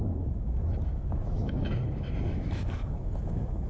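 Wind buffeting the microphone: a steady low rumble, with a few faint ticks about two to three seconds in.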